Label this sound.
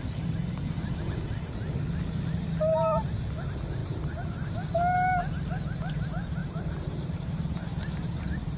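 monkey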